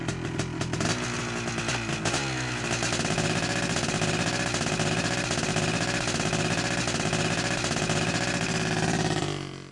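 Motor engine running and revving as the sound of the sleigh taking off, steady for most of the time with a shift in pitch about one and a half seconds in, then fading away near the end.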